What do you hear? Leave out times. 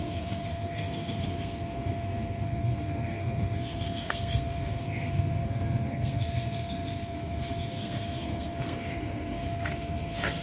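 Night insect chorus of crickets and other insects.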